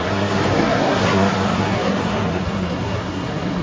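Motor vehicle driving past close by: engine and tyre noise swell to a peak about a second in and then ease off, over a steady low engine hum.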